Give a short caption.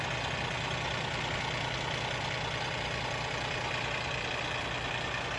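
Cummins ISX diesel engine idling warm, heard close up at the open engine bay, a steady run with a high whine above the diesel note.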